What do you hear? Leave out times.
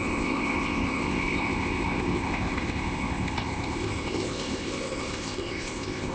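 Egg sizzling in hot oil in a wok over a gas burner that runs with a steady rush, with a few light taps of a metal ladle on the wok.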